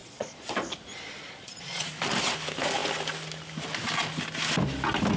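Clicks, knocks and rattles of hands working in a pickup's engine bay to pull out a storage box. A steady low hum starts about one and a half seconds in and gets louder near the end.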